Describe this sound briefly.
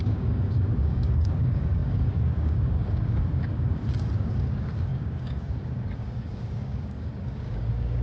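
A moving car heard from inside its cabin: a steady low rumble of engine and road noise.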